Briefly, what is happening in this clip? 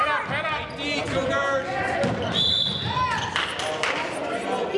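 Basketball bouncing on a hardwood gym floor during play, with short high squeaks from sneakers as the players run. Voices carry through the echoing gym.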